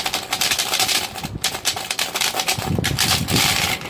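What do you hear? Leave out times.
Plastic clicking and clattering from an HP mechanical keyboard's keys and keycaps being worked on.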